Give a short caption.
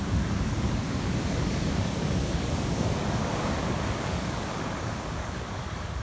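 Heavy surf breaking and washing up a sandy beach in a continuous rushing roar, with a low rumble of wind buffeting the microphone.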